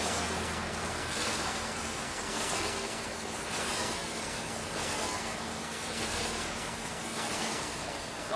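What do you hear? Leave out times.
Steady, evenly pulsing noise with a constant low hum, as of machinery in a factory hall.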